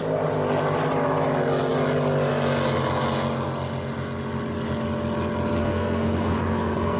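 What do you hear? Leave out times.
Racing jet boat running flat out as it speeds by: a loud, steady engine drone whose pitch slowly falls.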